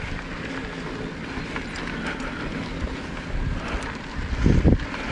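Wind noise on the camera microphone over the rolling noise of a mountain bike ridden along a dirt trail, with a louder low buffet of wind about five seconds in.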